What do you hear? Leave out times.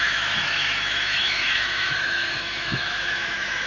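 Kato N-scale VT 18.16 model train running along the track, its small electric motor giving a steady whine that glides slightly in pitch.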